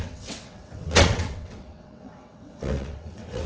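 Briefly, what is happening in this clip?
Sheet-steel toolbox drawer clanking and rattling as it is worked in and out on its slides. A few light clicks come first.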